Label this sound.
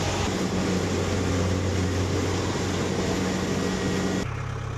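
combine harvester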